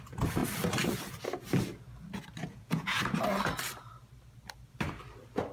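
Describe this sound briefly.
Cardboard lid being slid off a tight-fitting drone box.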